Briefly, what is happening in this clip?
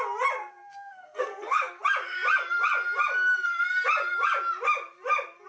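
A dog howling along to a child blowing a plastic recorder.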